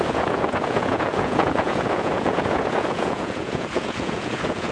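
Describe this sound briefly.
Wind buffeting the microphone of a camera mounted on a Weta trimaran under sail, with water rushing past the hulls.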